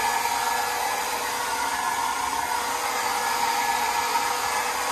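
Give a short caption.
Handheld hair dryer running steadily: a constant rush of air with a faint steady motor hum. It is blowing warm air on the adhesive backing of a rubber shower curb dam to activate the glue.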